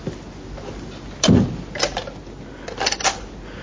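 A single dull thump about one and a half seconds in, followed by a light click and then a quick cluster of small clicks and knocks near the end.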